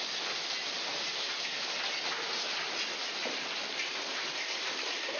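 Hailstones and rain pouring down onto concrete, a steady dense patter of countless small hits.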